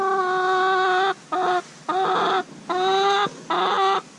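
A young chicken calling: a series of about six drawn-out, steady-pitched calls, the first over a second long and the rest shorter.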